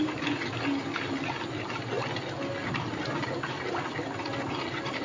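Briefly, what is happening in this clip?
Steel ladle stirring a thick wheat-flour and palm-jaggery halwa batter in an aluminium pan as it cooks and thickens: a steady wet sloshing with faint clicks of the ladle.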